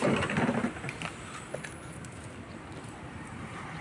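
Footsteps on paving beside a parked tram, over a steady low hum. A brief louder clatter comes in the first second.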